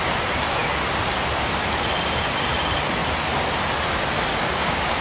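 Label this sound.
ambient noise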